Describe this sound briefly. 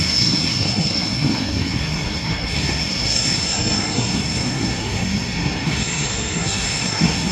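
A Railjet passenger train rolls past close by, hauled by an electric locomotive and ending with its cab car. It begins with the locomotive's steady multi-pitched whine over the rumble of the wheels.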